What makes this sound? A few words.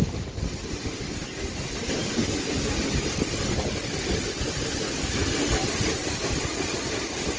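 steam train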